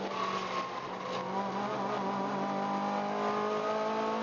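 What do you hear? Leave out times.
Race car engine heard from inside the cabin, running hard under load.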